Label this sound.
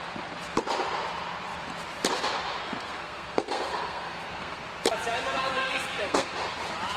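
tennis ball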